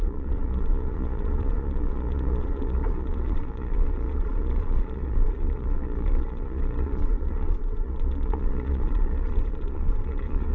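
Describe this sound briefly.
Steady low wind rumble and road noise on the microphone of a bicycle-mounted action camera while riding.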